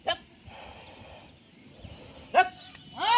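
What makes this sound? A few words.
human voice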